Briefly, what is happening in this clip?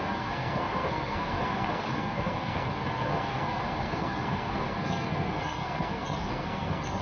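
Passenger train carriage running at speed, heard from inside the carriage: a steady rumble of wheels on the rails with knocks and rattles at times.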